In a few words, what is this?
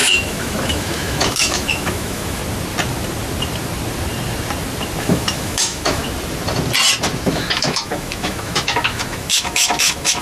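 hand tools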